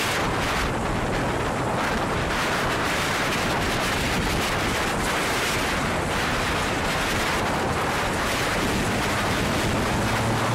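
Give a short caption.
Dixon Ultra 52 mower's Kohler Courage Pro 25 HP V-twin gas engine running while the mower stands still, under heavy wind noise on the microphone.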